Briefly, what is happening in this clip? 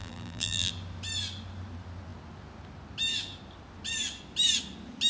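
Blue jay giving a series of harsh, short 'jay' alarm calls, seven in all.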